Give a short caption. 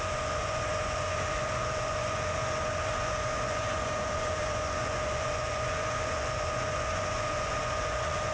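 FPV racing quadcopter's motors and propellers whining at a steady pitch, heard through the onboard camera's microphone over a heavy rush of wind and vibration.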